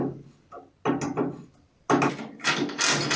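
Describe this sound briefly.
Wrench loosening and removing the nut on the 5/8-inch bolt that serves as the bandsaw's wheel shaft: a run of irregular metal clicks, scrapes and knocks as the wrench is worked.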